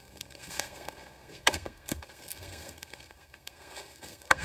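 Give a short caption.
Dead wood knocking and cracking as a dry branch is worked against a birch trunk.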